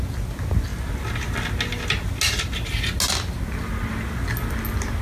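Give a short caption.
Cats foraging dry kibble from a plastic spiral slow-feeder bowl: a few soft ticks.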